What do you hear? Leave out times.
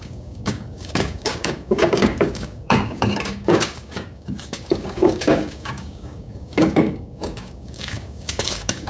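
Irregular metallic clanks, knocks and scrapes of a new front strut assembly and tools being handled and worked into place on the steering knuckle.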